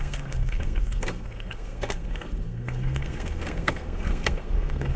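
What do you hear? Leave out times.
Jeep Wrangler driving off-road, its engine note dipping and rising several times with the throttle, over a heavy low rumble with frequent knocks and rattles.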